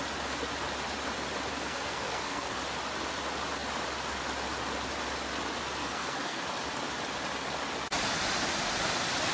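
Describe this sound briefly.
Steady rush of water tumbling over the rocks of a small cascading stream.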